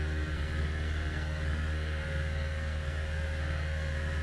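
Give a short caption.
Cessna 172's engine and propeller running steadily at full power in the takeoff climb, heard inside the cabin.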